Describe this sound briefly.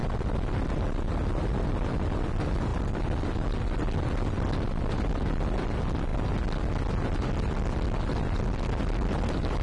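Loud, steady wind buffeting on the microphone of a moving motorcycle.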